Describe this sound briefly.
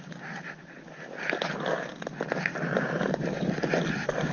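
Ice skate blades gliding and scraping over clear black pond ice.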